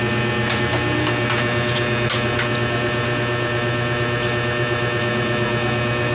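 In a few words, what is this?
electrical hum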